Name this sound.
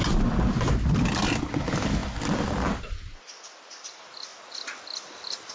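insects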